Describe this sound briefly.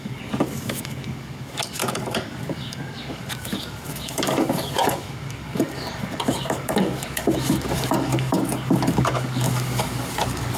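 Hand tools working battery terminal clamps and the hold-down bolt: runs of rapid ratchet clicking and metal clinks on the bolts, with pauses between.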